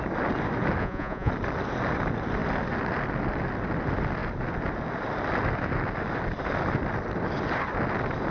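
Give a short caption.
Wind buffeting the microphone of a Mobius action camera on a Cannondale full-suspension mountain bike rolling down a dirt trail: a steady, loud rushing noise with faint knocks from bumps in the trail.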